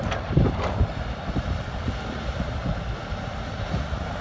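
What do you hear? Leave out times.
Heavy diesel machinery, a Caterpillar excavator and dump trucks, running with a steady low rumble and wind on the microphone.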